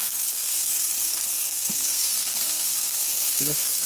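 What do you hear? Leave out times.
Raw pork belly slices sizzling on a Weber portable gas grill, with occasional clicks of metal tongs on the grate. The sizzle grows louder as more slices go on.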